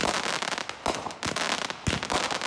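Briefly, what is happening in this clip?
Consumer firework cakes fused together and firing in sequence. Sharp bangs.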